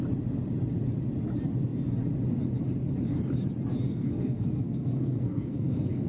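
Steady cabin noise of an Airbus A330-300 in flight, heard from inside the cabin: an even, low rumble of engines and airflow that neither rises nor falls.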